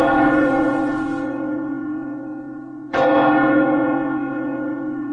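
A large church bell tolling twice, about three seconds apart, each stroke ringing on and slowly fading away.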